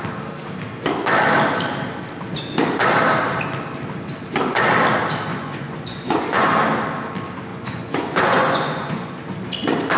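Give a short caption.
Squash rally.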